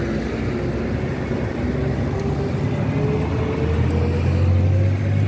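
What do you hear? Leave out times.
Road traffic, with trucks and cars driving past and engines running.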